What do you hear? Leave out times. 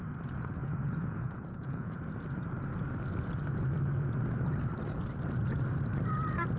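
Steady low drone of a road vehicle's engine and tyre noise while driving along a highway, heard from on board.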